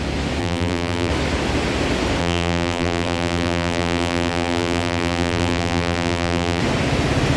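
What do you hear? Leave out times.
Steady outdoor wind and road noise buffeting the microphone.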